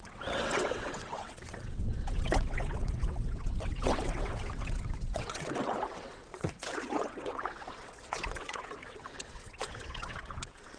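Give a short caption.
Water splashing and light knocks around an inflatable boat being paddled or pushed along.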